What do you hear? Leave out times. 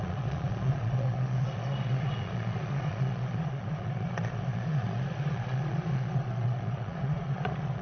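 A steady low hum runs throughout.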